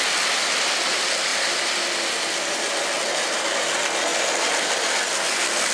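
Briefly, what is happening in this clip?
HO-scale model trains running on track: a steady noise from the locomotive motors and wheels.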